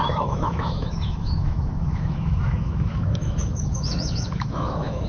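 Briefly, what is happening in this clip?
Small birds chirping.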